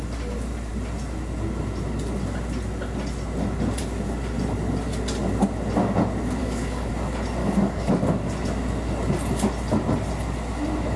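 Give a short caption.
Electric commuter train pulling away from a station, heard from inside the carriage. A steady low hum and a short falling whine come first.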